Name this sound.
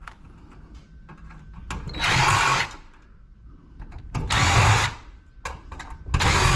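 drill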